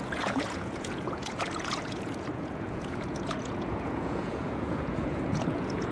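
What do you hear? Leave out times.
A small hooked zander splashing at the water's surface as it is brought in to the boat.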